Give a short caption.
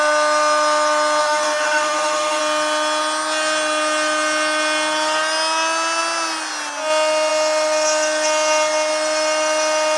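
Large Modern M-2850 plunge router with a 4 mm slotting bit running at full speed and cutting grooves into a wooden board: a loud, steady high whine with cutting noise.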